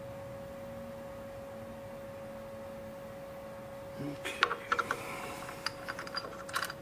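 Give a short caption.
Keyed drill chuck on a milling machine being opened and closed by hand to change the bit.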